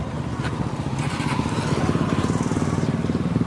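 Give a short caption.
Motorcycle engine of a motorized tricycle running close by with a fast, even putter.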